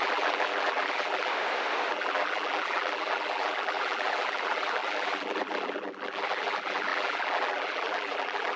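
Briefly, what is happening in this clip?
Black Sea surf breaking on a sandy beach: a steady rush of waves.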